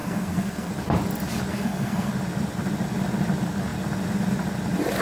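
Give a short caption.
Meatball and cabbage soup simmering in a covered pan, a steady low hum with a few scattered clicks and knocks.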